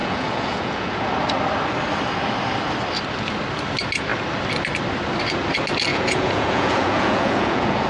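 About eight sharp metallic clicks and taps, bunched irregularly over a couple of seconds near the middle, from a hand tool working a clamp on a truck's air intake hose. A steady background noise runs under them.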